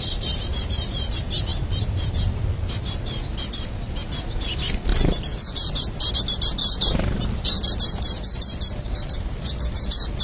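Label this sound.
chirping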